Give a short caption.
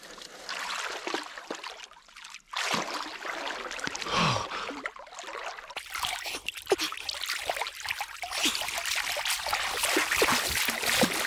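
River water splashing and sloshing around a person wading and swimming in it.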